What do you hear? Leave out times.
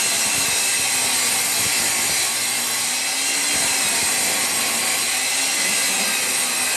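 Table saw ripping the tongue off a red oak flooring board, the blade cutting with a steady noise and the motor's hum sagging and recovering under the load.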